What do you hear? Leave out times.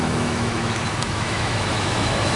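Norfolk Southern diesel freight locomotives rumbling steadily as they approach at the head of a train.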